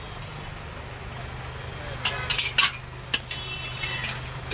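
Metal slotted ladle clinking against a large wok (karahi) of frying oil: a quick cluster of sharp clinks a little before halfway, then a few more, some ringing briefly, over a steady low hum.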